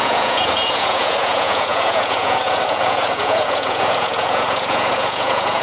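A steady din of running motor engines with rattling and crackle, and voices mixed in.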